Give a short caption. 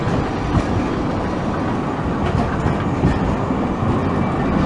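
TW 6000 articulated tram passing close by at low speed, a steady rumble of its wheels running on the rails with a few faint clicks.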